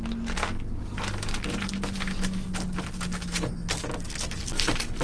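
Small seasoning shaker shaken over food in quick strokes: a rapid, irregular run of dry rattling taps.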